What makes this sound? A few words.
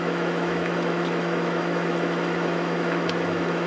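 machine hum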